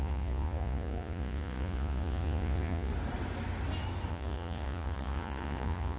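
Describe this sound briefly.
Road traffic on a town street.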